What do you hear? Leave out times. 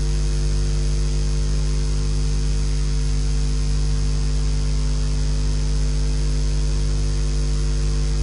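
Steady electrical mains hum with a buzz and hiss on a broadcast sound line that carries no programme audio, the dead air of a technical fault.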